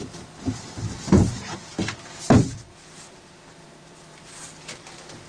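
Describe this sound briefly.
Knocks and clatter as a seat-locker panel is handled and lifted away.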